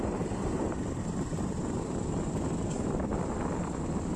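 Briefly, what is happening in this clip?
Steady wind buffeting the microphone on a moving two-wheeler, with road and engine noise underneath.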